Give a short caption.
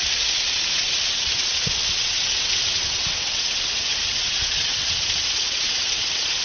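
Small artificial waterfall pouring off a rock feature into a pond, a steady splashing hiss.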